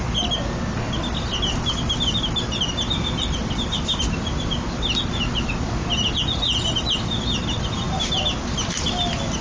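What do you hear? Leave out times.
A brood of about ten baby chicks peeping continuously, many short high cheeps overlapping, over a steady low rumble.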